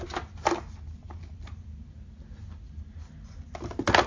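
Cardboard game boards being handled and fitted into a game box insert: a few light taps and clicks in the first second or so, then a louder scrape of cardboard sliding into place near the end.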